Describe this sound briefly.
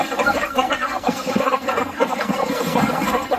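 A flock of Cheonggye chickens clucking continuously.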